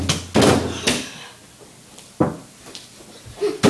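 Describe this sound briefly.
Basketballs being dunked on a portable hoop: a dozen or so sharp thuds and bangs at uneven intervals, from balls bouncing and the rim and backboard being hit, some with a short ringing rattle after.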